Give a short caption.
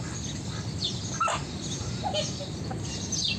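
Domestic hens clucking while foraging, with many short high chirps throughout.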